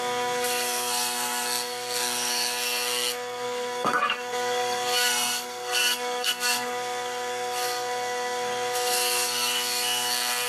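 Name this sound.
jointer planer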